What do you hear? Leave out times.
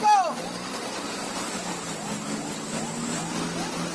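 Diesel truck engines labouring up a steep wet hairpin bend.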